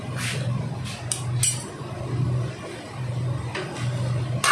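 Metal ladle knocking and scraping against a stainless steel wok of stir-fried kombu: a handful of separate clinks, the loudest near the end, over a steady low hum.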